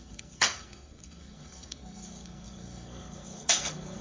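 Sharp clinks of a metal digging tool striking sandy, stony soil: one at the start, one just under a second in and one near the end.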